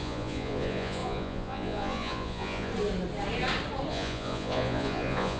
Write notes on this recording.
samstag, markt, discount bäckerei / saturday, market, discount bakery